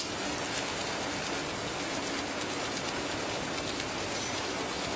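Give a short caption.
Veneer splicer machine running.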